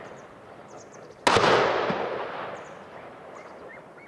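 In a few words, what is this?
gunshot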